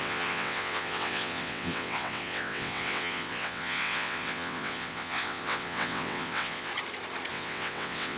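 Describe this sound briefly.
Dogs panting and moving about close by, with scattered light clicks.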